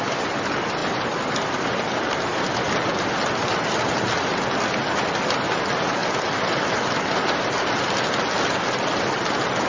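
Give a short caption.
Steady heavy rain.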